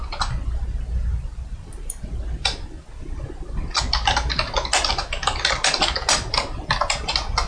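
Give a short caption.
Computer keyboard typing in short bursts of rapid keystrokes with pauses between, and a few single clicks.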